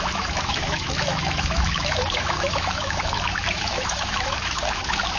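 Tiered garden fountain running steadily, its jet of water spraying up and splashing and trickling down into the basins.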